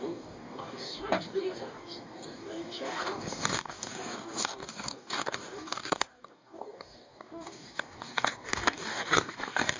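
Paper mailer envelope being handled and torn open: irregular crackling and crinkling with small knocks and rustles from the camera being handled, and a brief lull about two-thirds of the way through.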